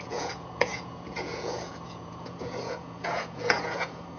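Spatula stirring and scraping dry whole wheat flour in a saucepan: a soft, irregular rasping, with a few louder strokes about a second in and again near the end. The flour is being dry-toasted without oil over low heat.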